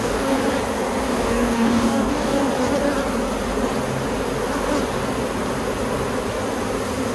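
Honey bees buzzing on a brood frame lifted from an open hive: a steady hum.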